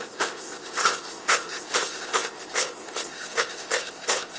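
Handheld spice grinder of Italian seasoning being twisted back and forth, its grinding head clicking in an irregular series of short, sharp clicks, about three or four a second.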